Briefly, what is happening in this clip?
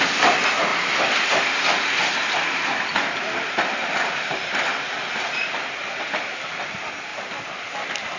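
Steam locomotive working hard as it pulls a passenger train away, with steam hiss and the clatter of carriage wheels over rail joints. It fades steadily as the train draws away.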